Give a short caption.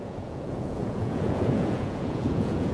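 Ocean surf.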